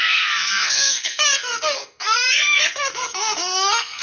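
Baby's high-pitched belly laughter in repeated peals, breaking off briefly about two seconds in, then starting up again.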